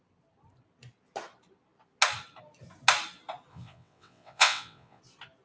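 A run of sharp, irregular clicks and knocks of hard plastic and metal, with about three louder clacks in the middle. They come from handling a portable butane camping stove and its gas canister while setting it up.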